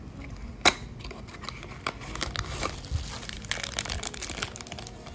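Handling as a small cardboard toy box is opened: a sharp click about half a second in, then crinkling of the thin clear plastic bag wrapped around a die-cast toy boat.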